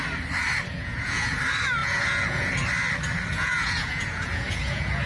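A bird calling repeatedly outdoors: about six short calls, several of them falling in pitch, over a steady low background rumble.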